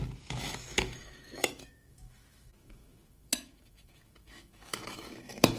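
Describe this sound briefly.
Cutlery and a ceramic plate as a layered cake is cut and a slice is served: about ten sharp clinks and taps, with a few short scraping stretches.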